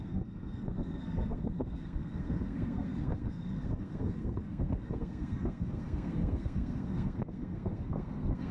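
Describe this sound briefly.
Handmade model jet turbine with afterburner running on a test stand: a steady low rumble under a thin whine.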